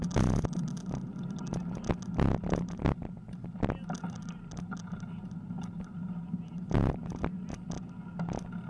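Bicycle rolling along a rough, cracked asphalt path, with a steady low hum from the tyres and frequent knocks and rattles as the bike goes over bumps.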